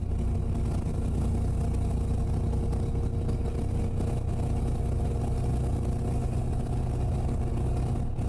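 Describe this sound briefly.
A LiAZ 5292.60 city bus's diesel engine and drivetrain, heard from inside the passenger cabin: a loud, continuous low drone.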